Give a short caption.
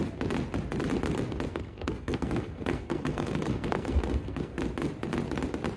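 Aerial fireworks display: a dense, fast run of bangs and crackles from bursting shells.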